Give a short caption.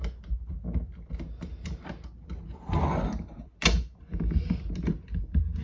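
Irregular plastic clicks and knocks, with a couple of longer rubbing sounds, as a Hi-Capa airsoft pistol is forced into a 3D-printed carbine kit against its recoil spring.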